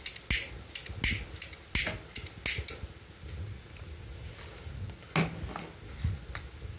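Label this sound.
clicks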